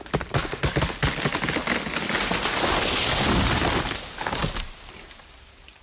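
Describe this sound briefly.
Tree cracking and falling after a cannon shot.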